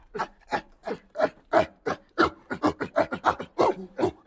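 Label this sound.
animal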